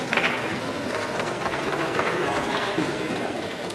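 Ambience of a large parliamentary chamber: a low murmur of voices with scattered faint knocks.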